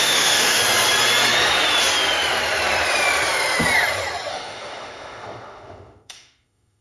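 Ryobi sliding miter saw running through a cut in a wooden brace piece, its motor whine steady for about two seconds, then falling slowly as the trigger is released and the blade coasts to a stop over several seconds.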